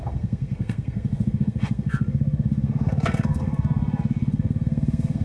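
Kubota three-cylinder diesel engine idling with a steady, even chug.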